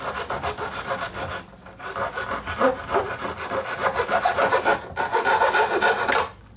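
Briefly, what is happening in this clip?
Hacksaw blade sawing through the white plastic of a twin-tub washing machine's base in quick back-and-forth strokes.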